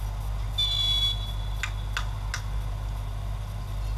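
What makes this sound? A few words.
whistle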